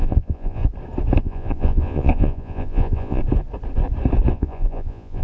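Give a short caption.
Footsteps on dry grass and dirt under a heavy backpack.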